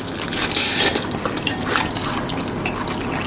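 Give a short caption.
Eating sounds close to the microphone: a quick, irregular run of small clicks, clinks and crackles from food, cutlery and dishes.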